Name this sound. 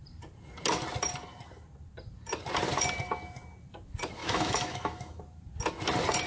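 lawn mower starter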